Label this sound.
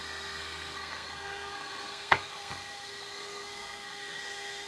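server fan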